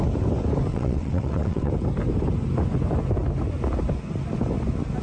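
Wind buffeting the microphone on a moving sightseeing boat, over the low, steady running of the boat's engine.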